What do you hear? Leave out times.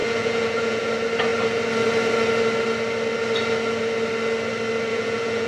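Glass-jar countertop blender running at one steady speed, blending a milk, water and ice shake. Its motor hum holds a fixed pitch throughout.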